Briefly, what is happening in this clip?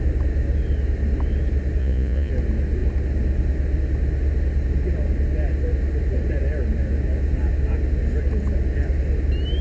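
Steady, unbroken low engine rumble, with faint indistinct voices and a few faint short chirps over it.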